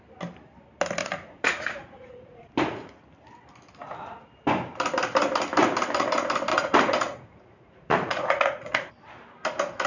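Key-wound mechanical toy cow running on a plastic stool: its clockwork clattering in bursts of rapid clicks, the longest lasting about two and a half seconds.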